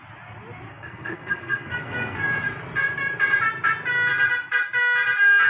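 The telolet horn of an odong-odong mini train playing a quick tune of changing notes, getting louder as it approaches. A low engine rumble runs under it in the first half.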